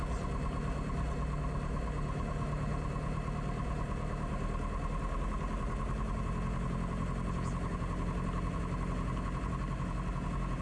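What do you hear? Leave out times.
Beechcraft Musketeer's single piston engine and propeller running at taxi power, heard from inside the cockpit as a steady low drone. The camera rattles on its mount, which muddies the sound.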